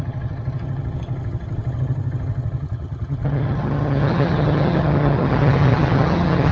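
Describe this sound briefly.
KTM Duke motorcycle engine heard from the rider's helmet.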